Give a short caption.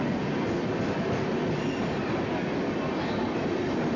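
Passenger train running on the rails: a loud, steady rumble of wheels and carriages.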